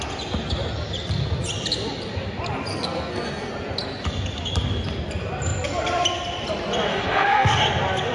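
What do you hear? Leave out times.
Basketball being dribbled on a hardwood court, with repeated short bounces echoing in a large arena, mixed with scattered shouts and chatter from players and spectators.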